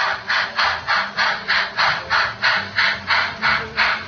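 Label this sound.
model train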